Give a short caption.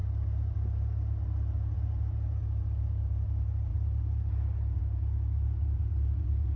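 1994 Dodge Viper RT/10's 8.0-litre V10 just after a cold start.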